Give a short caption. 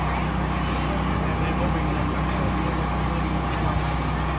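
A steady low engine-like hum runs under indistinct voices of people talking in the background.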